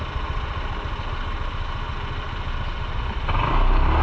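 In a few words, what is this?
motorcycle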